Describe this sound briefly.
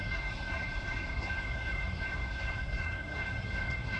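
Railroad grade-crossing warning bells ringing steadily, with a low rumble underneath.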